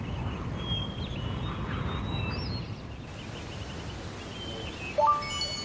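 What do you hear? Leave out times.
Morning ambience of birds chirping over a low rumble.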